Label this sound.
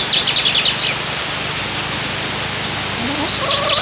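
birds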